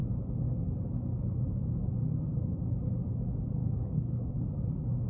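Steady low hum and rumble of office room tone, with no distinct events.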